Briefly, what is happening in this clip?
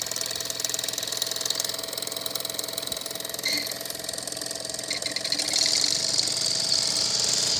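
Mamod model live-steam traction engine running: its small single oscillating-cylinder steam engine chuffs rapidly with a hiss of steam.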